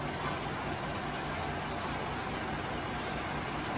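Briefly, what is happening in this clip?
Peterbilt 359's big diesel engine idling steadily.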